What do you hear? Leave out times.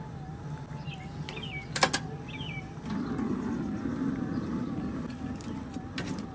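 Pit Boss pellet smoker with a steady low hum.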